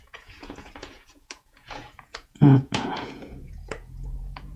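Small irregular plastic clicks and creaks as the triangular key on the back of the charger plug is turned in the base of an Oral-B 3738 electric toothbrush to unscrew it. A short voiced sound comes about two and a half seconds in.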